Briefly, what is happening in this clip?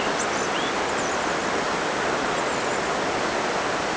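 Steady rushing of a river flowing over shallow rapids, with a few faint, high bird chirps over it.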